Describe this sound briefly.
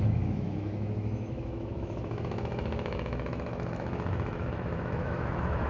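Steady freeway traffic and vehicle engines running, with a low engine drone underneath.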